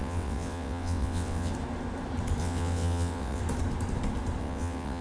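Computer keyboard typing: quick, irregular keystrokes, quiet, over a low steady hum.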